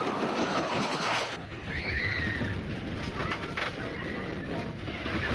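Roller coaster train rumbling and clattering along the track, with riders' screams rising and falling over it. The sound changes abruptly about a second in.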